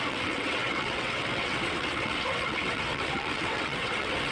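Fish frying in hot oil in a covered wok: a steady sizzle with small scattered crackles and pops.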